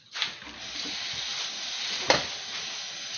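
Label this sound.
water tap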